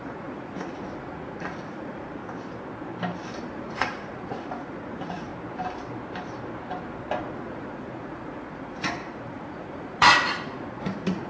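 A hand tapping a steel plate to shake flour off it into a glass bowl: a series of light metallic taps and clinks, with one louder clatter near the end.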